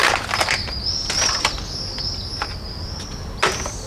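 Crinkling of a small plastic bag as a cuttlefish-shaped jig lure is worked out of it, thinning after about a second to scattered rustles and clicks, with one sharper click near the end. A thin, high wavering whistle runs in the background from about a second in.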